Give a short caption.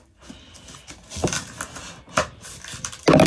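Cardboard box and packaging being pulled at and handled: scattered rustles and knocks.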